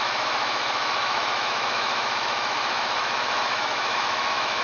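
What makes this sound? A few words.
motorcycle engine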